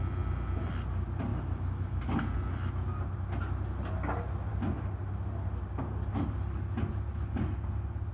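TD62 diesel pile hammer driving a spun concrete pile: a regular run of sharp knocks, more than one a second, starting about a second in, over a steady low rumble.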